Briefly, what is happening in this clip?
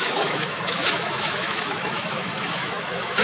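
Outdoor rural background.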